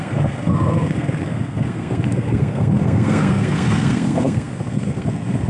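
Wind buffeting the microphone of a moving rider: an uneven, fluttering low rumble. A brief higher rushing sound rises about three and a half seconds in.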